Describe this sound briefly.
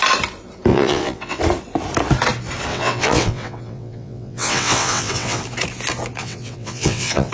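Unboxing handling sounds: scattered knocks and clicks as an LED grow light panel and its parts are picked up and set down, with several stretches of packaging rustling.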